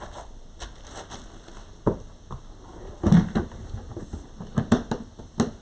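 Aluminium hard case being shut and latched: a thump as the lid comes down a little over three seconds in, then a few sharp clicks as the metal latches are handled, among scattered knocks of things being moved in the case.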